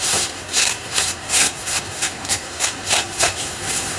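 Tissue paper dabbed and rubbed over the plastic hull of a scale model tank, wiping back excess enamel wash. It makes a quick string of about a dozen soft, papery rustles.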